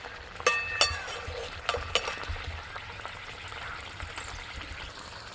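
Metal ladle stirring a steel pot of ginger catfish curry on the fire, the curry sizzling steadily. Two ringing clinks of ladle on pot about half a second in, then a few lighter knocks.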